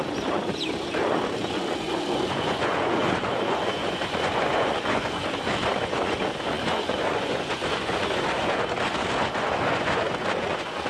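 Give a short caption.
Steady wind and road noise of a bike moving along an open road, swelling and easing, with a faint steady high whine.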